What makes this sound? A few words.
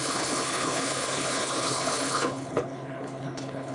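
water faucet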